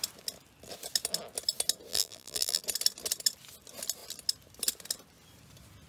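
Small metal tools and sockets clinking and rattling as they are handled, a quick irregular run of sharp clinks that stops about five seconds in.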